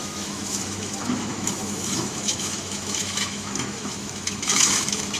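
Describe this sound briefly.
Demolition excavator tearing down a brick building: brick and timber crunching and crashing, over the steady drone of the excavator's engine.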